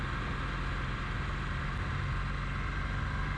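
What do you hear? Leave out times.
A vehicle engine running steadily under way, with an even low hum and no change in pace.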